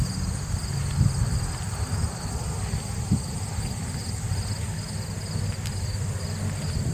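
Insects chirping in a steady chorus, one high pulsing trill over a constant higher hiss. Underneath runs a louder low rumble with soft irregular thumps.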